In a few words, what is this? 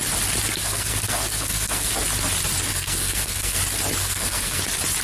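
rain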